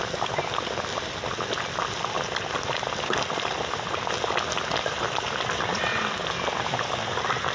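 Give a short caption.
Thick eel gravy simmering in a metal pot over a wood fire, a steady stream of small bubbling pops.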